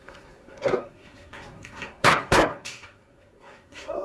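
Two loud, sharp knocks about a third of a second apart, a little past halfway, with a fainter knock about a second in.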